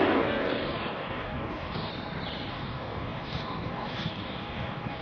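The echo of a heavy thud dying away in a large hall during the first second, then steady hall background with recording hiss and a faint hum.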